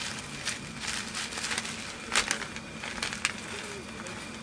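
Irregular crackling and small pops from a wood stove's fire and the pan of cheese-topped fried rice heating on it, with the sharpest pop about two and a half seconds in, over a faint steady hum.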